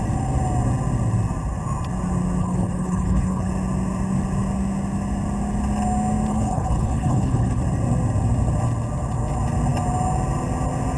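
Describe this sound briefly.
BMW Z3 2.8's straight-six engine pulling hard at track speed, heard from inside the cabin over a constant rumble of road and wind noise. The engine note holds, breaks off and changes pitch several times as the car goes through gears and bends.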